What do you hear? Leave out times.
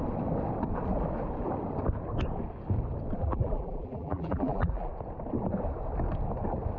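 Ocean water splashing and sloshing against a kayak, with wind rumbling on the microphone and a few sharp knocks.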